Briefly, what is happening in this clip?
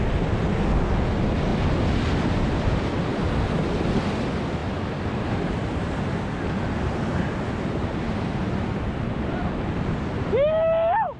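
Steady rushing roar of muddy whitewater rapids at record high water churning around a raft, with wind buffeting the microphone.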